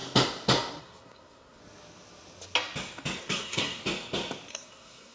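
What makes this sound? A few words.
hammer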